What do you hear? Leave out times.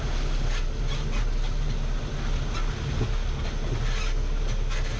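Off-road vehicle driving slowly over a rough, rocky mud track, heard from a camera mounted low on its outside: a steady, loud low rumble with frequent knocks and crunches from the tyres and suspension over stones.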